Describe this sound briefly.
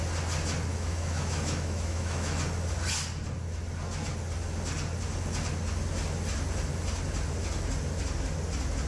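Fairbanks Morse 32E six-cylinder two-stroke diesel engine running with a low hum and a steady beat of knocks, in one of its first runs after restoration.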